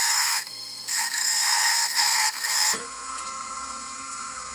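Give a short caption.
Nova wood lathe starting up and running with a steady motor whine.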